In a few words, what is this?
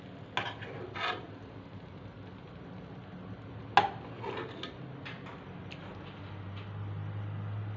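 spoon and pot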